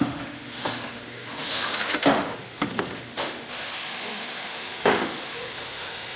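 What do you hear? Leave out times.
Woodshop noise.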